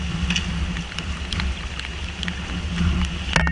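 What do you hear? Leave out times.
Rushing water of a shallow rocky rapid around a canoe, with a steady low rush.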